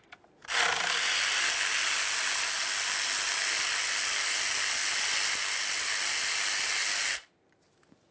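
A ratchet and socket spinning out an 8 mm intake manifold mounting bolt: a continuous run of fast ratcheting that starts just under a second in, holds steady for about six and a half seconds, and stops abruptly.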